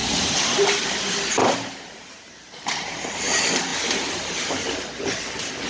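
Ice hockey play on the rink: skates scraping the ice and sticks clacking, with one sharp bang about a second in.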